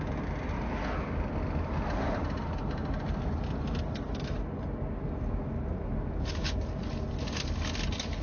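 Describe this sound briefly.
A moving car heard from inside the cabin: a steady low rumble of engine and tyres on the road.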